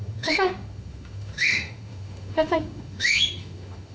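Guinea pig giving two short, high-pitched squeaks, one about a third of the way in and one near the end.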